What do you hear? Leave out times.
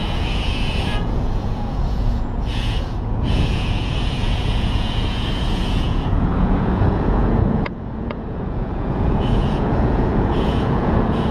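Steady road traffic noise: motor vehicles running and passing close by, a continuous loud wash with a few faint engine tones.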